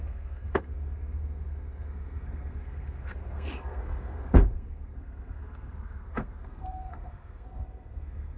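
A 2019 Chevy Blazer's door shutting with a heavy thump about four and a half seconds in, then two short beeps as the power liftgate is opened from the key fob, its motor raising the gate.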